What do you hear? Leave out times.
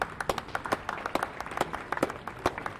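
Audience applauding.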